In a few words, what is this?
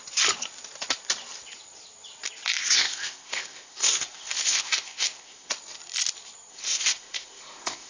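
rustling vegetation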